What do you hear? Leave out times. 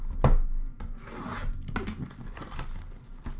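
Plastic wrapping being torn and crinkled off an Upper Deck The Cup hockey card tin, with a few sharp knocks as the tin is handled.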